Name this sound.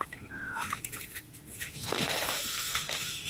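footsteps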